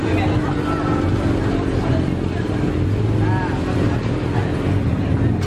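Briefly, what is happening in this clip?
Street market ambience: indistinct background voices over a steady low rumble.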